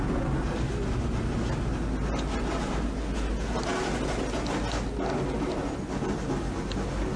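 Sketching strokes: a drawing tool scratching and rubbing across a large painting board in irregular short strokes, one stronger stroke about four and a half seconds in.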